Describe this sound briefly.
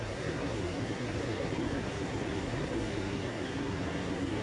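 Z 50000 Francilien electric train standing at the platform with its doors open, its ventilation and auxiliary equipment giving a steady, unbroken hum.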